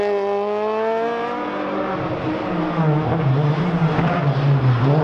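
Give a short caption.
Renault Clio RS rally cars' 2.0-litre four-cylinder engines revving hard, the pitch climbing and dropping again and again through gear changes and lifts, with some tyre squeal.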